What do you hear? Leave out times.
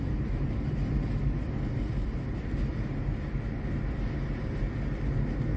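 Steady road and engine noise heard inside a car's cabin while it cruises at constant speed, a low rumble from tyres and engine with no distinct events.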